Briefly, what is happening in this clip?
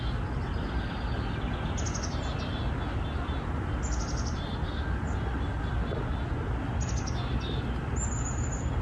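Songbirds singing.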